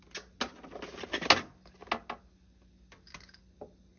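Clicks and knocks of bottles and a plastic supplement tub being handled in a refrigerator door shelf, a quick run of them in the first second and a half, then a few scattered taps. A faint steady hum lies underneath.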